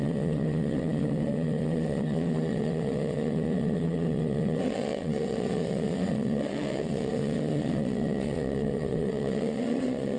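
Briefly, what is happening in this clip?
Limited Late Model stock car's V8 engine at racing speed, heard from inside the cockpit, its pitch rising and falling again and again as the driver accelerates and lifts around the oval.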